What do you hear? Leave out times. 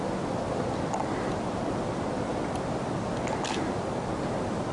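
Outdoor background ambience.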